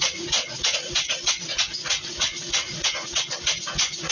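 Mechanical power hammer pounding a red-hot steel cleaver blank, in rapid even blows of about five a second over a steady machine hum.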